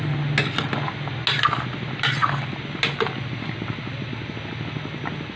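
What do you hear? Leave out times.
A metal utensil knocking and scraping against a metal cooking pot as kangkong greens are stirred and pushed down into the simmering broth.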